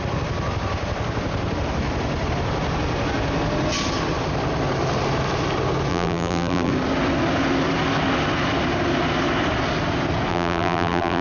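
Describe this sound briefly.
Heavy traffic and fire engine diesels passing close by, with sirens wailing faintly in the distance.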